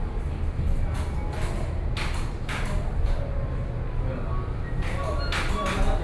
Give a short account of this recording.
In the convenience store, Binaural recordings